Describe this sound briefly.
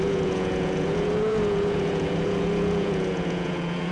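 Quadcopter's electric motors and propellers whirring steadily, heard close from the onboard camera.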